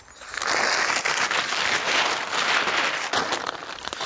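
A cheap camouflage tarpaulin being unfolded and shaken out by hand, its sheet crinkling and rustling loudly, starting about half a second in.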